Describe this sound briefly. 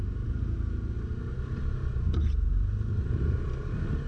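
Stels Guepard 850 ATV engine running under way off-road, its revs rising and falling with the throttle.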